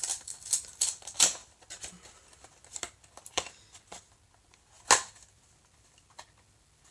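A small cardboard blind box and its plastic packaging being opened and handled: a quick run of crisp clicks and crinkles, thinning out, with one sharper click about five seconds in before it goes nearly quiet.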